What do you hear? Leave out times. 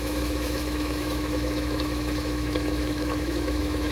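Steady sizzling from a covered pan on the stove, with a steady hum underneath.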